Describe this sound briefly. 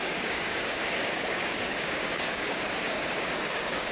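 Steady rushing water of a waterfall.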